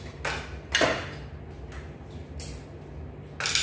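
Cooked mud crab shell being broken apart by hand while eating, with three short, sharp cracking noises: about half a second in, half a second later, and near the end.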